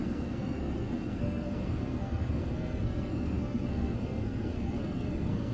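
Steady road and engine rumble inside a car's cabin while driving on a snowy, icy road.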